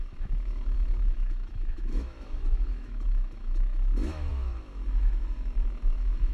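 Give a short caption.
Dirt bike engine revving up and down again and again while it is ridden over a rough dirt trail, with the clatter of the bike over the ground.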